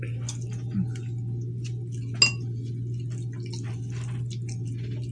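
A metal spoon scraping and scooping in a ceramic bowl of birria consommé, with one sharp, ringing clink of spoon on bowl about two and a half seconds in, over a steady low hum.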